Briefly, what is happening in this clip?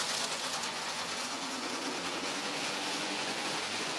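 Motorised LGB garden-scale model tram running along its track, its motor and wheels whirring steadily.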